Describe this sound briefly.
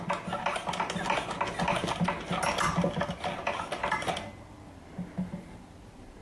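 Cut-away model steam engine turned by hand at the flywheel, its piston, valve and governor linkage clattering in rapid, irregular clicks.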